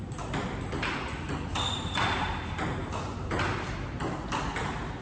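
Table tennis rally: the plastic ball clicking off the table and the bats in quick alternation, about three to four hits a second, as topspin drives are blocked back with a Donic Alligator Anti 1.0 mm anti-spin rubber.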